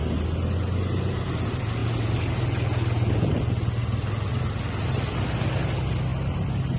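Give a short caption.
ATV engines running steadily as the quad bikes drive through a shallow river, with water splashing around the wheels.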